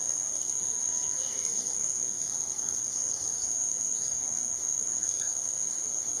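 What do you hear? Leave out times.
Steady high-pitched insect drone, with faint scattered bird chirps over it.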